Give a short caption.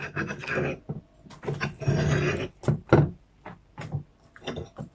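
Knife and fork cutting through a crisp gram-flour roti on a plate.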